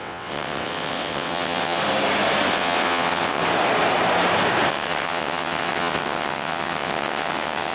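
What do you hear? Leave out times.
Street traffic noise with a B-class articulated tram approaching on street tracks.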